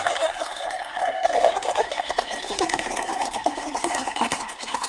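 Water being poured into a drinking glass: a continuous splashing pour that starts just before and stops just after.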